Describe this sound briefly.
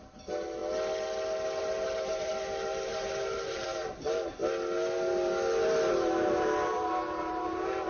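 Steam locomotive approaching: a bell rings with a quick, even beat.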